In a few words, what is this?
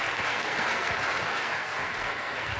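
applause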